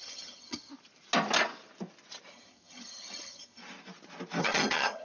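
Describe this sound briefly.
Metal-on-metal clanks from steel tools on a backhoe loader's bucket and pivot hardware.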